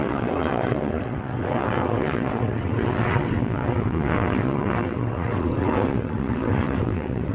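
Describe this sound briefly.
A long stick scraping and rattling against a bird's nest of twigs packed inside a dryer exhaust vent, in repeated strokes with sharp clicks, over a steady low rumble.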